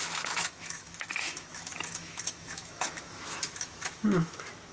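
Bearded dragon chewing and swallowing a soft silkworm: scattered small clicks and wet smacks of the jaws, the sharpest about a second in and again at three seconds. About four seconds in, a brief low hum from a person's voice.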